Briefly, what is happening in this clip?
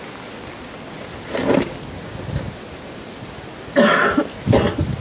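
A person coughing.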